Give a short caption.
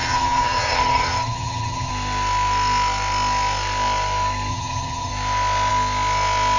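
Bench grinder running with a steady hum and whine while a brass 9mm cartridge case, held in pliers, is pressed against the wheel to grind it down.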